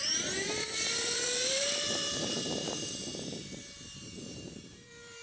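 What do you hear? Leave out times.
Radio-controlled model aircraft in flight, its electric motor making a whine that wavers, rises in pitch and holds.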